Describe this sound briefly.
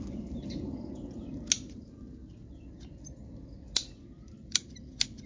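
Pruning shears snipping twigs off a mai chiếu thủy (Wrightia religiosa) bonsai: about fourteen sharp snips at irregular intervals, with small birds chirping faintly.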